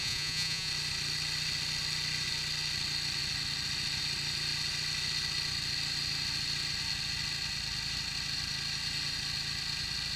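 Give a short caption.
TVS Apache RTR 200's single-cylinder engine idling steadily at a raised idle of about 3,000 rpm while its carburettor fuel screw is turned in, leaning the mixture.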